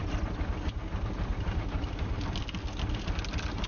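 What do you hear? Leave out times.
UTB Universal 445 DT tractor's four-cylinder diesel engine running steadily under load, driving a shaft-driven cone (screw) log splitter, with scattered cracking and crunching as wood splits on the spinning cone.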